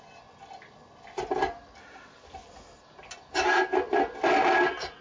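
Metal-on-metal rasping scrapes as the skewer rod of a stainless steel hand-crank spiral potato cutter is pushed through the frame and into a raw potato: a short scrape about one and a half seconds in, then a louder, longer one from about three and a half to four and a half seconds in.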